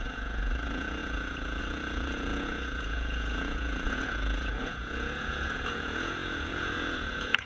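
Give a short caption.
Enduro motorcycle engine heard from on board, running at low speed with the throttle rising and falling over rough trail.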